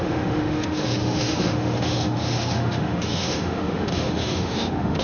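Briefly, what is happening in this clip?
A small hand-held metal object scratching letters into a soft sandstone cliff face.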